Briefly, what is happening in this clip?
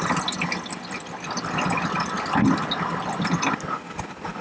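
Formalin trickling and dripping from the spout of a tilted bulk formalin box into a plastic reagent bottle, faint.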